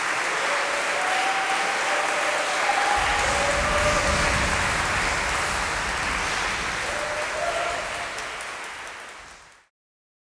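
Audience applauding, with a few faint voices over it; the applause fades away and cuts to silence near the end.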